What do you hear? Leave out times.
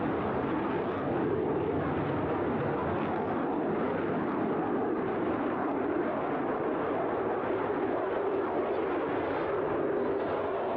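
Eurofighter Typhoon's twin turbofan jet engines, loud and steady as the fighter flies overhead.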